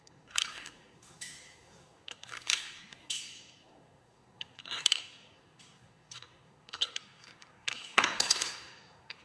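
AAA batteries being pushed one by one into the plastic battery compartment of a handheld fish finder: a series of short clicks and plastic rattles. The loudest cluster comes near the end.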